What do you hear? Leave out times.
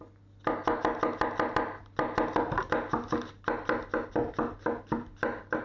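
A 230 mm Catcheside Forged Geometry gyuto chef knife cutting a courgette on a wooden chopping board.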